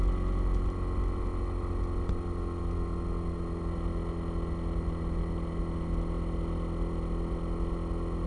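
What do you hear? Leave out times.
Motorcycle engine running steadily, its hum holding an even pitch over a heavy low rumble.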